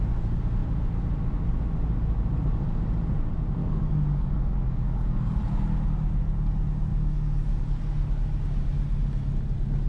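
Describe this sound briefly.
Chevrolet Vectra's engine heard from inside the cabin while driving, a steady low drone.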